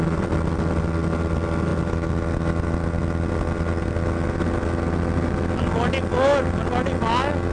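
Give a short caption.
Yamaha R15's single-cylinder engine heard from the rider's seat, its revs repeatedly rising and falling as it accelerates, shifts and slows.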